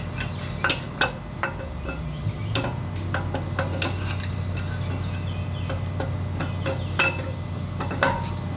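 Metal parts clinking and tapping as engine internals are handled inside a bare V8 engine block on an engine stand, with a steady low hum underneath.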